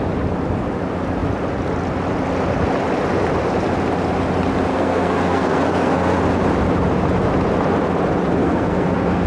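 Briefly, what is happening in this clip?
Ocean surf washing against a rock jetty.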